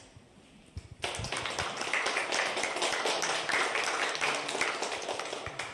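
Audience applauding after a talk. The applause starts about a second in and dies away near the end.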